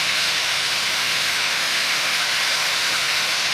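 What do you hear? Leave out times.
Food sizzling steadily in a hot wok as pig blood cubes and bean sprouts are stir-fried.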